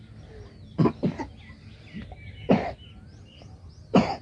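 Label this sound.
cough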